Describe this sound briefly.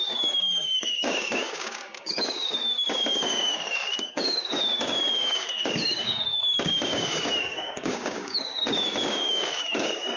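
Fireworks display.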